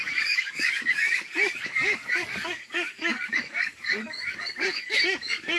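A flock of white ducks calling all at once in a pen, a dense, unbroken run of short overlapping quacks.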